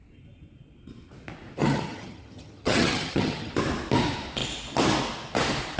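Badminton rackets smacking the shuttlecock in a fast rally: after a short quiet, a quick run of sharp hits, about two or three a second, each echoing in a large hall.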